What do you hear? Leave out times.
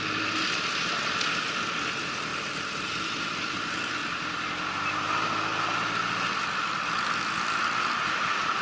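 Motorcycle engines idling and pulling away, heard through a camera mounted on a bike.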